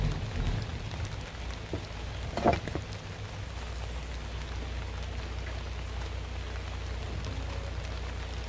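Steady rain falling, with one short knock about two and a half seconds in.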